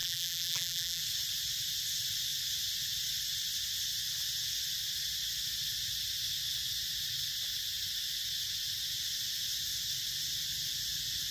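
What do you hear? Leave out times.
A steady, unbroken high-pitched chorus of insects, with a low rumble underneath.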